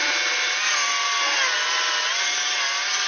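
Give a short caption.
Oregon CS1500 electric chainsaw cutting through a log, its motor whine wavering in pitch as the chain bites and eases.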